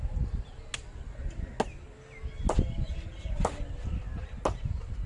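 Leather cricket ball bounced repeatedly on the face of a TS leather-ball cricket bat: six sharp knocks about a second apart, the second one faint and the later ones loudest. It is a ping test of the bat, its strong knock and high rebound the sign of a bat with good punch.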